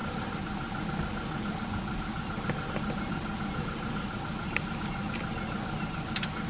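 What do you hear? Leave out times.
Vehicle engine idling steadily: a low rumble with a constant hum above it.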